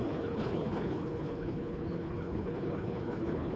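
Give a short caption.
New York City 7 express subway train running at speed, heard from inside the car: a loud steady rumble of wheels on rail with a steady whine over it and a few louder clacks.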